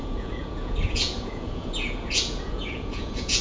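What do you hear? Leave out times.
Budgerigars chirping.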